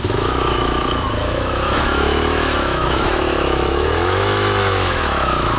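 Motorcycle engine revving up and down, its pitch rising and falling repeatedly as it pulls up a steep off-road slope.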